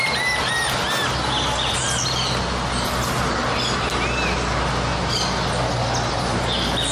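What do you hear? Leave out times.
Steady patter of light rain on leaves and pavement, with birds chirping.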